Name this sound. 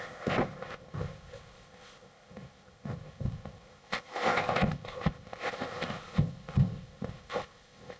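snow shovel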